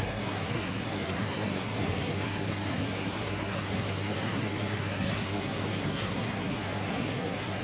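Floor-drying blower units running steadily, forcing air through flexible ducting into drying mats laid over a flood-wet floor: an even rush of air over a low hum, with three faint short hisses about two-thirds of the way through.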